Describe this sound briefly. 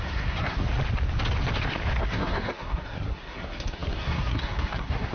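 Wind buffeting the action-camera microphone at riding speed, over the crunch and clatter of mountain-bike tyres and bike parts on a rocky singletrack descent.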